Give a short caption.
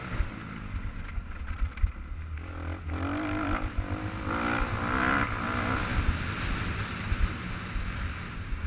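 Motocross dirt bike engine revving up and dropping back again and again as the rider accelerates out of turns and rolls off, heard from a helmet-mounted camera at speed with a constant low rumble under it.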